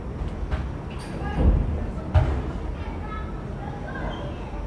R. Ipanema - Mooca, São Paulo - SP, Brasil - EXTERNA- CAPTAÇÃO APS UAM 2019
Captação de áudio interna para cena. Trabalho APS - Disciplina Captação e edição de áudio 2019/1